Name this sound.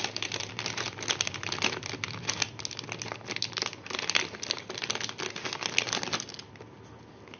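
plastic packaging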